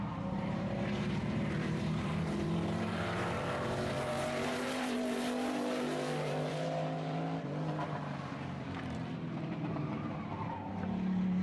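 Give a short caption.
Engines of several stock pickup race trucks running hard around an oval, their overlapping engine notes rising and falling as the trucks lap past.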